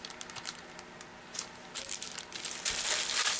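Plastic packaging bags crinkling as bagged accessories are handled: a scatter of short crackles starting about one and a half seconds in.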